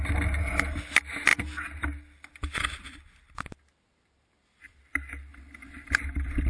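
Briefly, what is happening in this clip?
Mountain bike riding a rough dirt trail, heard through a bike-mounted action camera: wind rumble on the microphone with many rattles and knocks from the bike over bumps.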